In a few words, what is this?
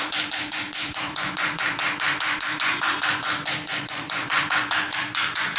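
pen on glass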